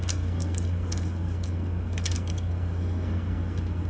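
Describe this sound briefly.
Small plastic parts of a Logitech G604 mouse being pried apart with tweezers and set down.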